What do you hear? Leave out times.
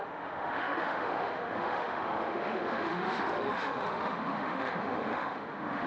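F-22 Raptor fighter jet in flight, its twin Pratt & Whitney F119 turbofan engines making loud, steady jet noise, with a few brief dips in level.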